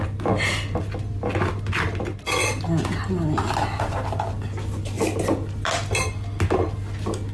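A table knife scraping and clinking as it spreads butter on toasted crumpets on a plate, with scattered sharp knocks as tubs and jars are handled on the worktop. A steady low hum runs underneath.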